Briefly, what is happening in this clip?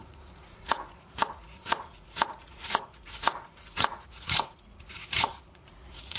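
Kitchen prep sounds.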